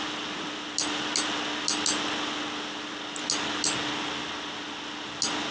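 Light, sharp clicks at a computer desk, coming in pairs about a third of a second apart, four pairs in all, over a faint steady hum.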